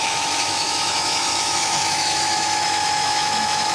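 BWD5-40 stainless steel variable-speed booster pump running at low flow, holding 2.5 bar at about 400 to 500 watts: a steady high whine over an even hiss.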